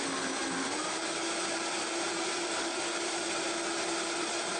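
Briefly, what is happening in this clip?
Vitamix 5200 blender crushing ice and fruit.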